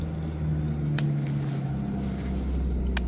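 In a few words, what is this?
knocks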